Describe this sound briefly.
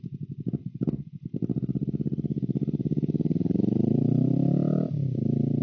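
Honda CBR250RR parallel-twin engine through an Akrapovic exhaust, ridden on the road.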